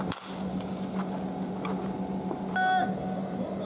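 A wooden bat cracks against a baseball once, sharply, just after the start, over a steady low hum. Fainter knocks follow, and a brief high-pitched call sounds about three seconds in.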